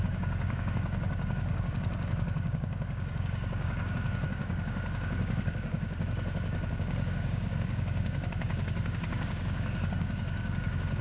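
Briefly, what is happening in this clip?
Boeing CH-47F Chinook running on the ground, its twin turboshaft engines and tandem rotors making a steady low rotor drone with a steady turbine whine above it.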